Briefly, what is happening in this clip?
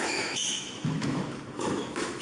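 Squash rally: the ball smacking off rackets and the court walls in quick, irregular knocks. Players' shoes squeak sharply and thud on the wooden floor, echoing in the enclosed court.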